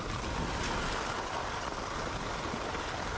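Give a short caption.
Skis sliding and carving down groomed snow, a steady rushing scrape that swells and eases with the turns, mixed with wind buffeting the body-worn camera's microphone.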